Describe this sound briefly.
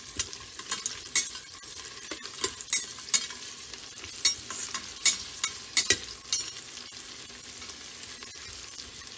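Sliced onions sizzling in hot oil and ghee in an Instant Pot's stainless steel inner pot on sauté. A metal spoon stirs them, clinking and scraping sharply against the pot many times at an irregular pace.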